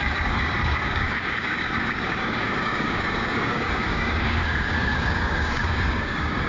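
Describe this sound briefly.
Hovering rescue helicopter's rotor and engines running steadily and loudly, heard from close beneath it on the hoist cable.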